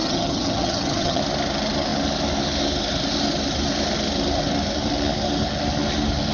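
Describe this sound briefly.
Medical helicopter running on the ground with its rotor turning: a loud, steady high turbine whine over a fast low chop from the blades.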